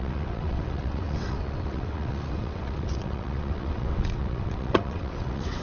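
Steady wind rumble on the microphone, with faint sips as a man drinks the juice from inside a cooked crab's shell, and one sharp click about five seconds in.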